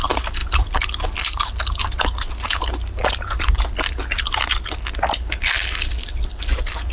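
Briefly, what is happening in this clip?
Close-miked mouth sounds of a woman biting and chewing soft flat cakes topped with powder and syrup: a dense, irregular run of small clicks and smacks, with a steady low hum underneath.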